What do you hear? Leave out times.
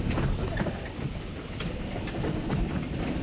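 Wheels rolling over brick paving.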